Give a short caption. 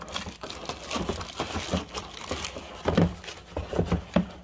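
Plastic packaging crinkling and rustling as a power cord in its plastic bag is handled and pulled from a cardboard box, with irregular sharp crackles and knocks throughout.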